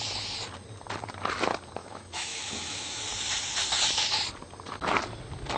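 Aerosol insect-repellent spray hissing from the can: one short spray at the start, then a longer spray of about two seconds aimed at the camera to drive off gnats. A few short knocks sound between the sprays.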